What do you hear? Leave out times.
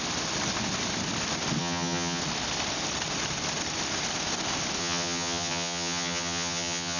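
Self-loading concrete mixer running steadily as it discharges concrete down its chute, a dense, even rattling noise with no pauses.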